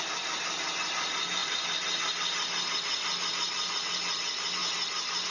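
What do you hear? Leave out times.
Van Norman 944S boring bar running steadily as its cutter bores a cylinder of a cast-iron Willys F-head engine block. It makes a steady low hum with a high whine over it.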